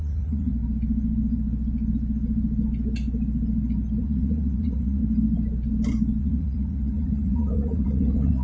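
Low, steady rumble of a car heard from inside the cabin while driving. Two faint clicks come about three seconds apart.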